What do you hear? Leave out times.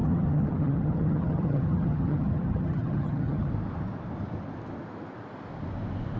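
Jet engines of a twin-engine Airbus A330 climbing away after takeoff.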